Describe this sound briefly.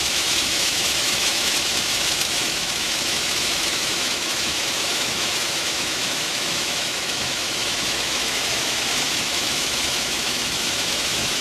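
Heavy rain falling on a car's roof and windshield, heard from inside the cabin as a steady hiss, with a low rumble of the moving car underneath.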